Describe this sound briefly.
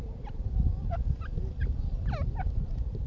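Grey francolin (teetar) giving a series of short, soft chirping calls that bend up and down in pitch.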